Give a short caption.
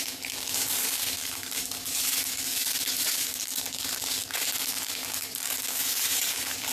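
Plastic packets of diamond-painting drills crinkling and rustling as a strip of sealed bags is handled and folded up, unevenly.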